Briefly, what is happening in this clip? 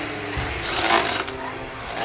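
Wood being sawn, in uneven noisy bursts.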